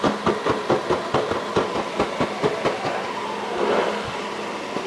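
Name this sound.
gas stove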